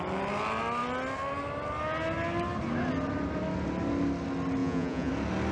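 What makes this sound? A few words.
motorcycle engine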